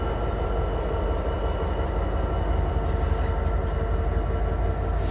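Class 66 diesel locomotive's EMD two-stroke V12 engine idling steadily with a deep rumble and a few steady tones while the train stands at a signal.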